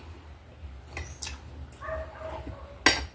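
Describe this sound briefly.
A metal spoon clinks and scrapes against a plate a few times while someone eats. A rooster crows faintly in the background.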